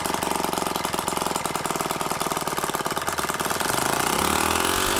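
A homemade single-cylinder two-stroke gasoline engine, built from hardware-store parts and running with no proper exhaust, firing in a fast, continuous, buzzing rasp. Near the end its speed wavers up and down.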